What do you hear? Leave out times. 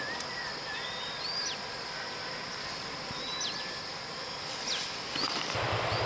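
Open-field rural ambience: many short, high chirps in quick succession from birds, over a steady high insect buzz and a low hum.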